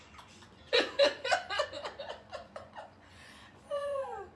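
A woman laughing in a run of quick giggles, then near the end one short cry that falls in pitch.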